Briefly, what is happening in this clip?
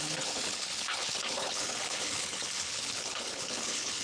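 Oranges being squeezed by hand for juice: a steady wet crackling with many sharp clicks.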